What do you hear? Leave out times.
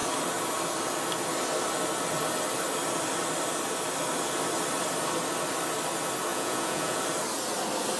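Gas torch flame hissing loudly and steadily while it heats the seized nuts and studs on a cast-iron steam waggon regulator body to free them.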